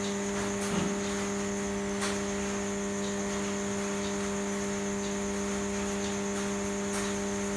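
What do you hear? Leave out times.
Steady electrical hum, unchanging throughout, with a few faint clicks.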